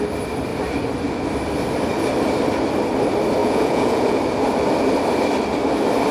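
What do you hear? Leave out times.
Vancouver SkyTrain Mark I train pulling out of an underground station.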